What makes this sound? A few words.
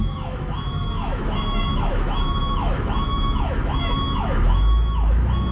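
fire truck siren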